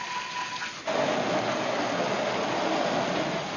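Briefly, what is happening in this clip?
High-pressure water jet spraying and splashing against a pickup truck's body panels, wheel and rear window, a steady hiss that changes in tone and loudness as the jet moves over different surfaces.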